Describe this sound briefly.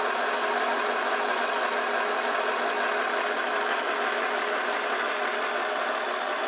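Philco PMC16 home sewing machine's small electric motor and mechanism running steadily.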